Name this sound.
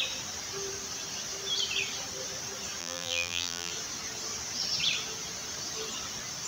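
bird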